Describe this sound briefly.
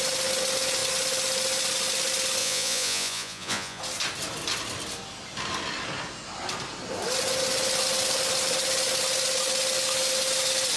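Automatic single-wire chain link fence machine running through its weaving cycle.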